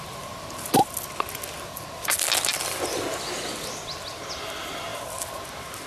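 Pebbles clicking and scraping as a rock is picked out of loose gravel by hand: one sharp click about half a second in, then a short clatter of stones about halfway through.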